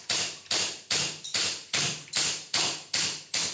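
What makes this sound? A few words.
airsoft pistol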